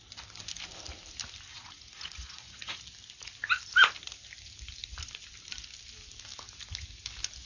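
Bacon sizzling and crackling on a flat-top griddle, with a dog giving two short barks about three and a half seconds in.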